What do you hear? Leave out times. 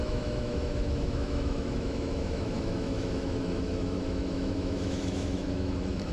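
Honda CBR sport motorcycle's engine running at steady cruising revs while riding, its pitch rising and falling gently a few times. Wind rumbles over the handlebar-mounted microphone.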